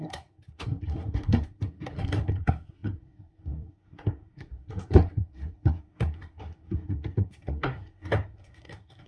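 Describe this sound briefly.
Handling noise from a power adapter's stiff white plastic insulating sheet being peeled back from its circuit board: irregular crinkles, clicks and knocks.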